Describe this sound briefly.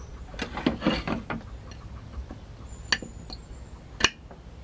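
A kitchen knife slicing a small red onion on a ceramic plate.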